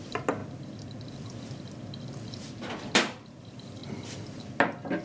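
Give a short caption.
A few light clicks and knocks of glassware and a wire test-tube rack being set down on a wooden lab bench.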